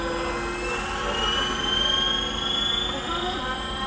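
Electric motor and 8-inch propeller of a small RC flying wing whining high overhead, a faint drone whose pitch rises slowly and swells a little after halfway.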